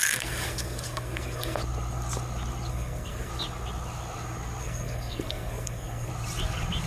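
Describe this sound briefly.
Small clicks and rustles of freshwater mussel shells and pearls being handled.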